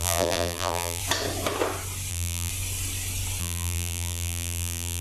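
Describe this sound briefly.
Steel ladle scraping and clattering against a wok as chicken pieces in sauce sizzle over a gas burner, over a steady low hum.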